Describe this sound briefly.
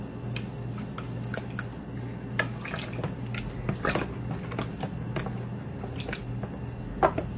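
A spoon stirring a plastic pitcher of juice thick with chia seeds and chunks of strawberry and raspberry: irregular light knocks and clicks against the pitcher with soft wet squishing. A faint steady low hum runs underneath.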